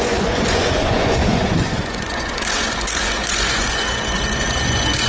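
Siemens Avanto tram-train pulling into the station: a steady rumble, then from about halfway a run of sharp clicks and a thin, steady high whine.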